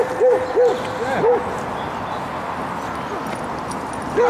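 A hound barking: four short barks in quick succession at the start, then one more near the end.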